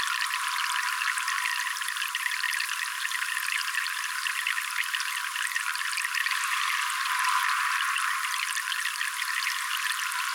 Al Quoz - Dubai - United Arab Emirates - Streaming Tap
Recording of a tap streaming water into a bucket in a small section of greenery.
Recorded using a Zoom H4.
"Tracing The Chora" was a sound walk around the industrial zone of mid-Dubai.
Tracing The Chora
16 January 2016